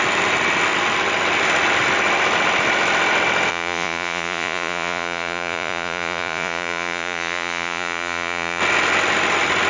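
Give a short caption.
Small electric motor and gears of a homemade toy tractor running steadily under load, its wheels spinning in mud while it pulls an overloaded brick trailer.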